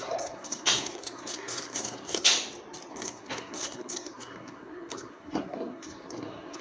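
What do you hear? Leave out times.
Wire whisk beating a thick yogurt marinade in a ceramic dish: quick wet squelching and repeated clicks of the metal wires against the dish.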